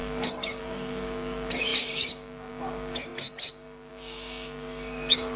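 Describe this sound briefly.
Bornean white-rumped shama singing.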